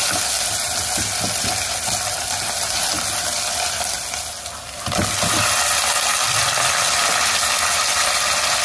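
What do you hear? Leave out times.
Onion and tomato masala frying in oil in a nonstick pot, sizzling steadily, with a wooden spatula scraping and tapping against the pan as it is stirred.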